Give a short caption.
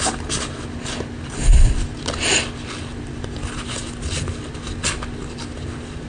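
Tarot cards being picked up and shuffled by hand: a run of light crisp flicks and rubs of card on card.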